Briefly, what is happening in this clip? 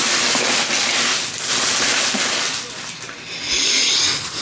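Foil trading-card pack wrappers and cards being handled, crinkling and rustling in three short swells that grow weaker.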